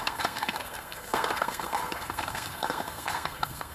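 Frontenis rally: the ball struck by rackets and smacking against the frontón wall, five sharp, loud knocks spaced about half a second to a second apart, with lighter clicks of footsteps between them.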